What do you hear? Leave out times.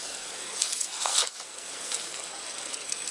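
Crickets and other insects trilling steadily.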